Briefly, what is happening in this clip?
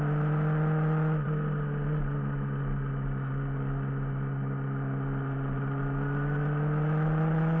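Motorcycle engine under way, heard from the bike itself, its revs climbing as it accelerates and steadying between gear changes.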